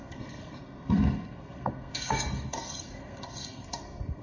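A cooking utensil knocking and scraping against a metal bowl and saucepan while sauce is mixed. There is one loud knock about a second in, followed by a few lighter clatters and clinks.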